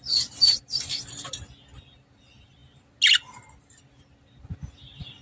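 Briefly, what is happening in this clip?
Budgerigars chirping in short high-pitched calls.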